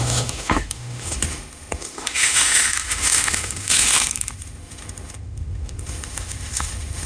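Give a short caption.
Gear being handled.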